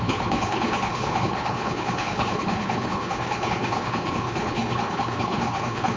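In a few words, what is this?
espresso machine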